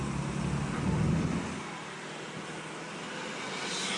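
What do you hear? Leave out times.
Engine and road noise of a Ford Mustang convertible driven with the top down.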